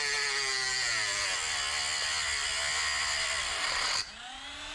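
Handheld rotary tool with a small grinding wheel grinding a stuck part flat on the engine crankcase, a loud steady high whine. About four seconds in the wheel comes off the work: the tool goes quieter and its pitch rises as it spins up.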